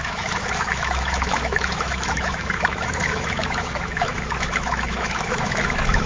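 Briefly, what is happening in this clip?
Steady hissing background noise with many faint small clicks and taps from a screwdriver and tiny screws on a netbook's plastic bottom panel as the cover is unscrewed and lifted off.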